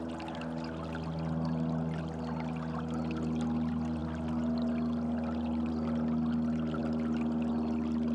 Colchester, Colchester, Essex, UK - Babbling Brook
made in friday woods on Saturday 27th of February 2015. Cold day, little bit of wind around 3.45pm
27 February 2015, 15:45